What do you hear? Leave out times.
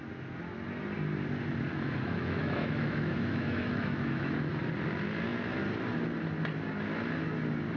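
Several speedway motorcycles, each with a 500cc single-cylinder methanol-burning engine, revving at the starting gate; their pitches rise and fall against one another.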